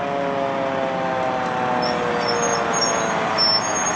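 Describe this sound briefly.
Fire engine siren winding down.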